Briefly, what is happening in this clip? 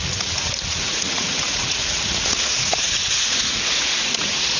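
Steady hiss of rain falling during a flash flood, with scattered sharp drop ticks over a low, uneven rumble.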